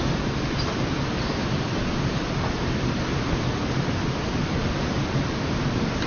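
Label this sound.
metal can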